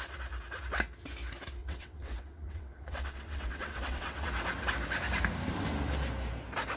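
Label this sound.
cloth rubbing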